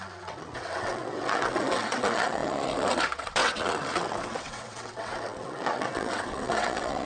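Skateboard wheels rolling on concrete in a steady rumble, with a couple of sharp clacks about halfway through. Near the end an ollie: the sharp pop of the tail and the clack of the board landing.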